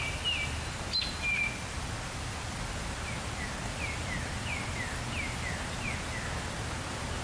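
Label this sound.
bird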